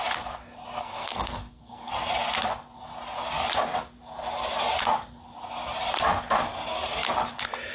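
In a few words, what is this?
RC car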